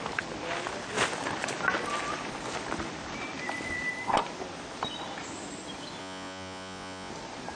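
Mountain bike coming down a rocky forest trail: scattered clicks and knocks of the tyres and frame over stones and roots, with one sharp knock about four seconds in.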